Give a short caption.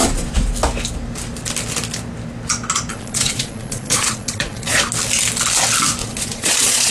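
Paper or plastic wrapping being torn and crinkled, with scattered clicks and knocks from things being handled on a desk.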